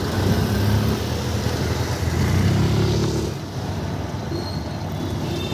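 Street traffic with a motor vehicle engine running, a deep rumble strongest in the first half; a vehicle horn sounds near the end.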